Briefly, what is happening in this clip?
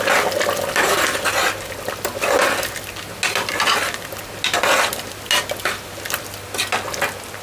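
A pot of stew bubbling steadily on the stove.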